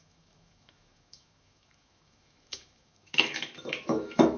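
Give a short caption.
Eggs being cracked and separated.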